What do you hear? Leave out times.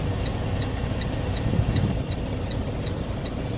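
Semi-truck diesel engine idling steadily, heard from inside the cab.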